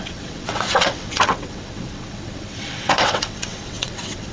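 Hands handling paper cards and cardboard packaging: a few short rustles and taps, twice around a second in and once more about three seconds in.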